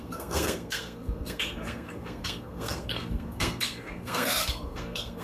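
People slurping noodles from cold soup, with chopsticks and spoons clicking against the bowls. The loudest slurps come about half a second in and again about four seconds in.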